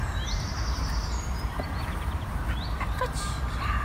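Outdoor ambience: small birds chirping and trilling now and then over a low steady rumble.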